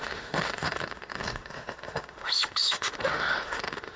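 Glued fabric being peeled off a foam board: irregular crackling and scratchy tearing as the Glidden Gripper bond lets go, with two louder, sharp rips a little past halfway.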